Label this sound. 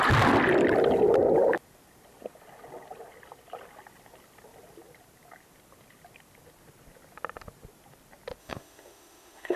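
water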